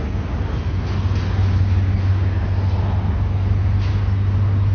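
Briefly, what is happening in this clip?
Road traffic noise: a steady mix of passing vehicles' engines and tyres, with a continuous low engine hum.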